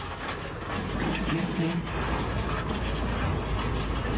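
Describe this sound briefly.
SANY SY485H crawler excavator running and moving on a trailer, its steel tracks and undercarriage clanking and knocking over the engine noise in a loud, continuous racket.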